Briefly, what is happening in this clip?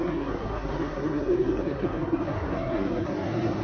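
Automatic rice weighing and packing machine running.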